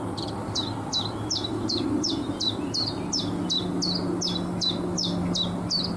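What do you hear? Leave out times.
A small leaf warbler singing.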